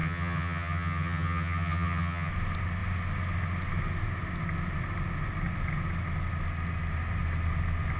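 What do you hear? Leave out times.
Steady low drone of a vehicle under way, engine and road noise, with a little wind on the microphone.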